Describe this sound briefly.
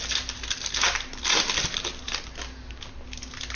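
Foil wrappers of Topps Chrome Jumbo card packs crinkling and tearing as they are ripped open by hand. The crackling is irregular.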